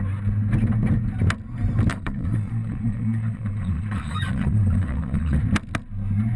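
Small engine of a child-sized Land Rover replica running close by with a steady low hum that rises and falls, broken by a few sharp knocks and rattles about one and a half seconds in and again near the end.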